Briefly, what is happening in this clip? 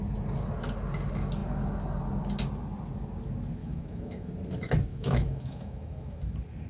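Scattered small clicks and rattles of hard plastic and metal parts as a drag link is fitted to a Traxxas TRX-4 RC crawler's chassis.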